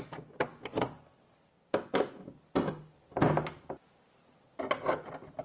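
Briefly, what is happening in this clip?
Hands fitting the metal parts of an open-frame PC case together.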